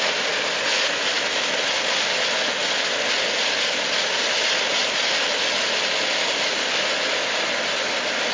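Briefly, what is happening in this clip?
Ground fireworks fountain spraying sparks with a steady rushing hiss.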